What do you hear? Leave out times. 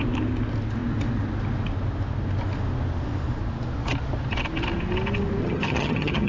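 Busy city street traffic: a steady low rumble with the engines of passing vehicles rising in pitch several times.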